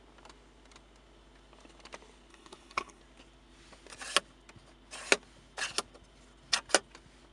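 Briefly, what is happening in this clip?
Sharp plastic clicks and short sliding scrapes of a 2003 BMW 745Li's centre-console cupholders, ashtray lid and storage drawer being opened and closed by hand, coming irregularly in small clusters.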